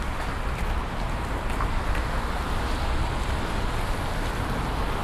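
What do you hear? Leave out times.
Steady city street noise from passing traffic, with wind rumbling on the microphone of a moving bicycle.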